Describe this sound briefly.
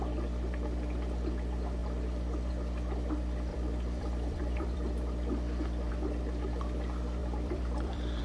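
Air-driven aquarium sponge filters bubbling and trickling steadily, over a constant low hum.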